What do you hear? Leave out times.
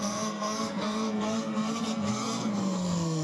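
BMW E36 3 Series engine revving.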